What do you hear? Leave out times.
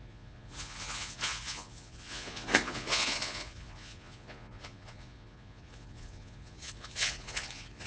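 Foil trading-card pack wrappers being torn open and crinkled by hand, in about five separate bouts of tearing and rustling.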